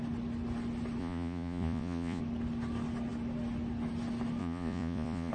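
Steady mechanical hum with one constant low tone over an even background noise, with a couple of faint taps.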